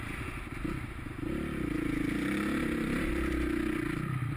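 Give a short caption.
Honda CRF450 dirt bike's four-stroke single-cylinder engine, heard on board, revving hard and backing off again and again as it is ridden round a motocross track.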